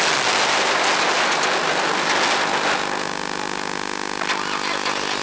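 Autograss Junior Special racing car's engine recorded by an onboard camera, buried under a rushing noise for the first half. About halfway through the noise eases and a steady engine note comes through, with a few sharp knocks near the end.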